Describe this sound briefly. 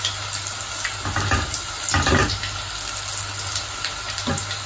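Arancini (breaded rice balls) deep-frying in hot oil in a small stainless-steel saucepan.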